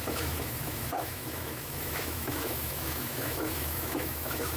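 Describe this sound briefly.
Steel spoon stirring a thick curry in a steel pan, with irregular clinks and scrapes against the metal over a low sizzle.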